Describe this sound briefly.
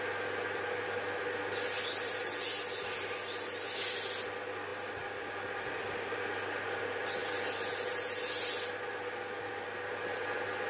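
A motor-driven sharpening wheel (saan) runs with a steady hum.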